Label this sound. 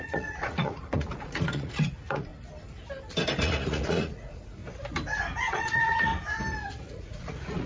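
rooster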